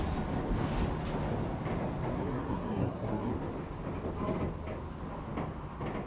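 Tram running on its rails, a steady low rumble that gradually dies down as it slows, with a few sharp clicks from the wheels and track in the second half.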